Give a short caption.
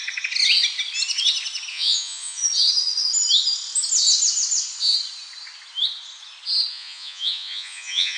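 Songbirds singing: a busy, unbroken run of high chirps and rapid trills.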